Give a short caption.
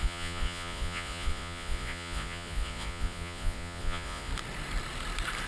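Skis running through deep powder snow, heard as a faint, muffled low rumble with a light hiss and scattered small clicks through a helmet-mounted camera.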